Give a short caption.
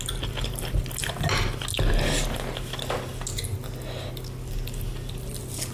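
Mukbang eating sounds: chewing and mouth noises with frequent small clinks of a utensil against a plate, and a few louder clatters spread through. A faint steady low hum runs underneath.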